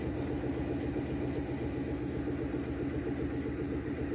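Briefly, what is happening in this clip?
GE U20C diesel-electric locomotive's V8 diesel engine idling steadily with the train standing still.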